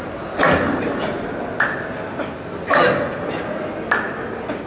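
Slow, steady rhythmic hand clapping from a dhikr circle, one sharp clap a little more than once a second, every other clap heavier and fuller, over a faint crowd murmur in a large echoing hall.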